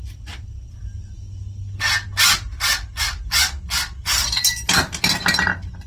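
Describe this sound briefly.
Hand tools working a pulley off a Delta Rockwell bandsaw's shaft, metal on metal. A few scattered clicks come first.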